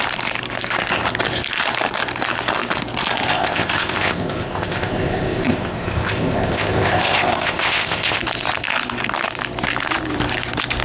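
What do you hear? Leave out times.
Trading card packs' foil wrappers being torn open and crinkled by hand, in bursts of rustling with short pauses between packs; the wrappers are hard to open.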